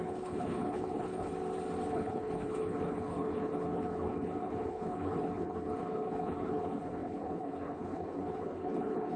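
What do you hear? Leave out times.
Energreen ILF S1500 self-propelled boom mower running steadily, its diesel engine and the hydraulically driven mowing head on the arm working as it cuts dry grass and brush along a bank. The machine's hum holds an even pitch with no breaks.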